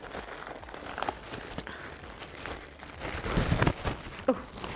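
Clear plastic poly bag crinkling and rustling as it is pulled open and a shirt drawn out of it, loudest about three and a half seconds in.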